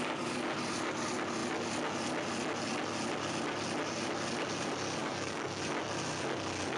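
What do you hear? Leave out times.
Scania R500 truck's V8 diesel under throttle through its loud side exhaust.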